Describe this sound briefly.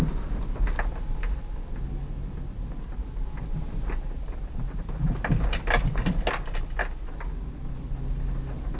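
Hyundai Terracan's 3.5 V6 engine and tyres on packed snow, heard from inside the cabin as a steady low rumble.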